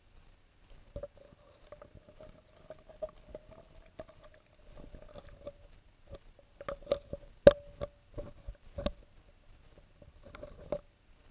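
Close rustling with scattered sharp clicks and knocks, as of the camera brushing through dry leaves and twigs, over a faint steady hum. The loudest knocks come a little past halfway.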